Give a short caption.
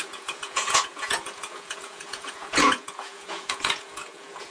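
Oil crackling and popping irregularly around bread-and-chicken-potato coins deep-frying in a metal kadai.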